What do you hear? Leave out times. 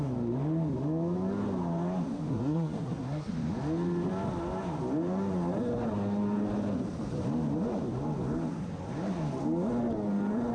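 Stand-up jet ski's engine running hard at speed.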